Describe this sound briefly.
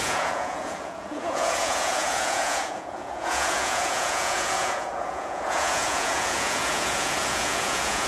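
Steam rocket of a beer-fuelled rocket motorcycle firing: a loud, steady hiss of steam jetting from the rear nozzle, with the beer heated under pressure in the tank and turned into steam.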